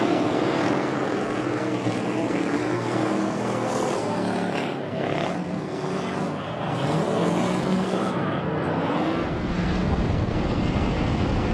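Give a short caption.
Ford Crown Victoria stock cars racing on a dirt oval, their V8 engines rising and falling in pitch as the pack accelerates and lifts.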